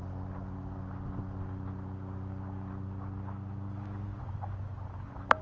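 A steady, low engine drone in the background, with one sharp, brief knock that rings for an instant about five seconds in.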